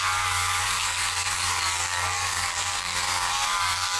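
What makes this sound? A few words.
hair trimmer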